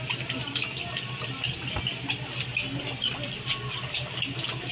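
Watery chicken chilli gravy simmering in a wok, its bubbles popping in small irregular ticks, a few a second, over a low steady hum.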